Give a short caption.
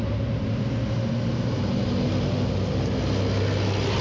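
Tracked main battle tank driving past.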